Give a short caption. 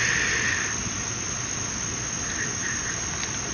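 Insects chirring in a steady high-pitched chorus.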